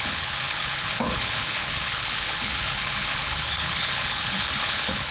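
Wooden spoon stirring boiled fusilli and vegetables in a nonstick pan, over a steady low sizzle from the pan on the heat. A light knock of the spoon against the pan about a second in, and a fainter one later.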